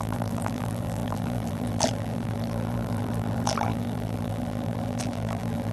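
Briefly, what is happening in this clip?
Soy milk poured from a carton into a pot of simmering vegetable soup. A few light clicks and knocks sound over a steady low hum.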